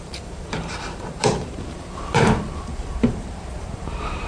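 Electrical tape being handled and pressed down around the edge of a resin printer's LCD screen: a handful of sharp taps and clicks, the two loudest about a second apart.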